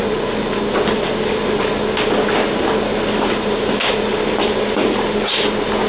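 Steady background hum with three sharp clicks or taps, about three and a half, four and a half and five and a half seconds in.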